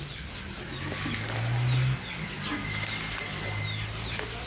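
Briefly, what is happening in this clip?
Birds calling in the background.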